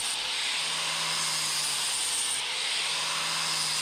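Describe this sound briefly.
Electric angle grinder with a sanding disc running under load, the abrasive rubbing steadily across a fir board over the motor's whine.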